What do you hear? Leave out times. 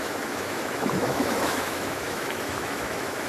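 Steady rushing splash of a pond surface aerator spraying water, with a faint motor hum under it. A few brief louder splashes come through.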